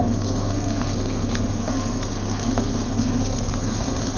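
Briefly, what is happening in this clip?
Chopped garlic, onion, tomato and peppers sizzling in hot oil in a nonstick pan, stirred with a plastic slotted spatula.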